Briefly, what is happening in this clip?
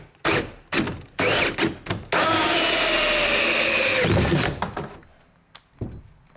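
Cordless drill with a 50 mm hole saw cutting into a plastic kayak deck: several short bursts as the cut is started.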